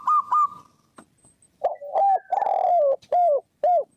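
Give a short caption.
Zebra dove and spotted dove cooing in turn.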